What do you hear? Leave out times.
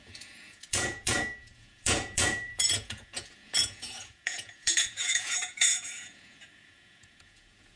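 Hammer striking a thin steel strip against an aluminium tube clamped in a vise, bending the strip to the mast's curve.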